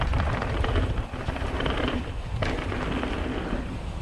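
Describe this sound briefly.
Mountain bike descending a rocky gravel trail, heard from the rider's action camera: a constant wind rumble on the microphone, with tyres crunching over loose gravel and frequent knocks and rattles as the bike hits rocks.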